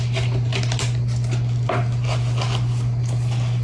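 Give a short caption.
Pokémon card-pack packaging being handled: scattered light clicks and crinkling.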